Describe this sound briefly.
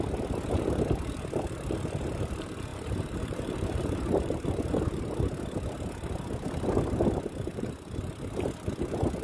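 Wind buffeting the microphone of a camera on a moving bicycle, a rumble that gusts up and down.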